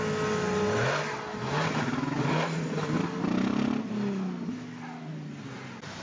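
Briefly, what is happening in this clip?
Lifted off-road 4x4's engine revving up and down repeatedly as it crawls over steep dirt mounds.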